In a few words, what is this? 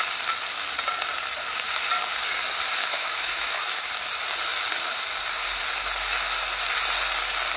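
frying vegetables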